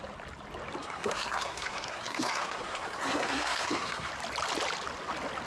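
Shallow seawater lapping and sloshing close by over rocks, with small splashes and gurgles that grow busier about half a second in and are loudest around the middle.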